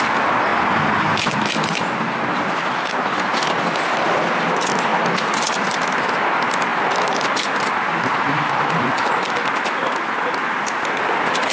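Scattered crackles and clicks of black vinyl wrap film being handled and pressed onto a car's grille trim, over a steady faint background hiss.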